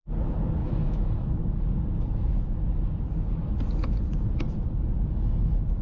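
Steady road and engine noise heard inside a VW California campervan's cab while it drives along at speed, a deep, even rumble with a few faint ticks. It cuts in abruptly a moment after the start.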